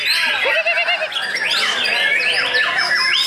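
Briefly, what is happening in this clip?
Many songbirds singing and chattering at once: a dense, continuous mix of overlapping whistles, chirps and warbles.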